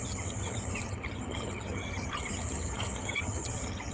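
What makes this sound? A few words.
ambient noise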